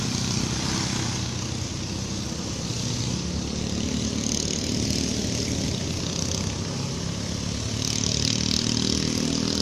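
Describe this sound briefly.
Small ATV engine running and revving.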